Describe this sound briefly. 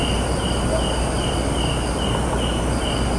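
Night insects.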